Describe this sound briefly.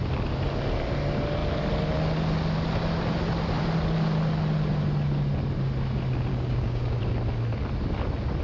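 BMW motorcycle engine running while riding, heard from the bike itself with wind rushing over the microphone.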